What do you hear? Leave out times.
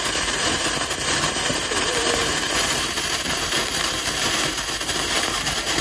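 Sparkler candle on a birthday cake fizzing and crackling steadily.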